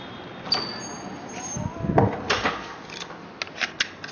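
Hotel room door being unlocked and opened: a sharp click of the lock about a second in, then a dull thump and clatter of the handle and door around the middle, followed by several small clicks and knocks.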